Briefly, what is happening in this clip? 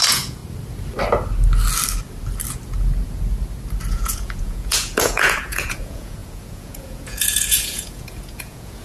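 Small plastic jars handled and their lids twisted and pulled open: scattered short scrapes, clicks and taps with quiet gaps between them.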